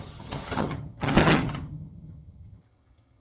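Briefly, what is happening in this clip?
A hand ratchet clicking in a long, fast, even series as a fastener is turned down, followed later by a few louder scrapes and knocks.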